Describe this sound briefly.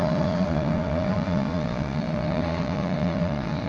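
Electric-hauled passenger train pulling out, with wheels rumbling on the rails under a steady drive tone from the locomotive.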